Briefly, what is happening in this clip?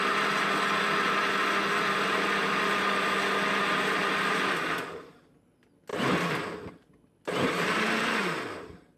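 Countertop jug blender motor running with a steady whine, blending melted bar soap and water into liquid soap.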